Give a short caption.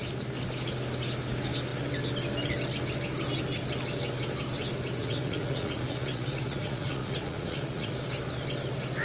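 Birds chirping in steady fast series of short high notes.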